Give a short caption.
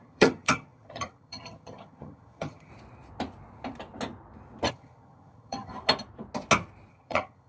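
Hand tools clicking and knocking against metal at an irregular pace, as bolts on a truck's suspension control arms are worked.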